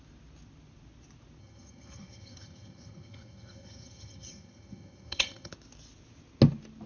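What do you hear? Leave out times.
Painting sounds: a brush moving faintly over paper.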